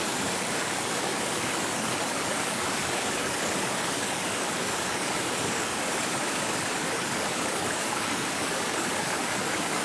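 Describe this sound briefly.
Muddy rainwater runoff flowing and splashing over rocks in a small stony watercourse, a steady, loud rush of water with no breaks.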